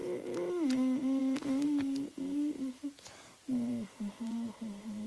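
A child humming a tune in long held notes, in two phrases with a short break in the middle.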